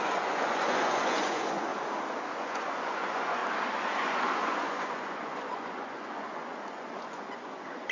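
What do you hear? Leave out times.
City street traffic: vehicles passing.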